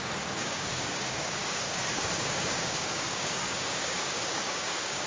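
Strong storm wind and heavy rain around a tornado, a steady, even rushing noise.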